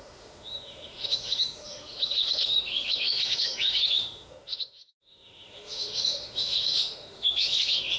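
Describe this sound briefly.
Birds chirping and singing in quick, dense phrases.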